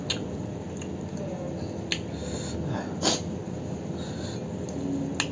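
Eating sounds from chewing crisp green water apple: a few sharp mouth clicks and a short, louder noisy burst about three seconds in, over a steady background hiss.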